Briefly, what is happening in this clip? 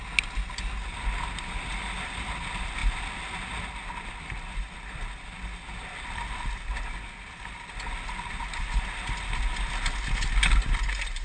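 Downhill mountain bike descending a dirt trail: wind buffeting the helmet camera's microphone as a heavy rumble, with tyre noise and the bike rattling and clicking over bumps.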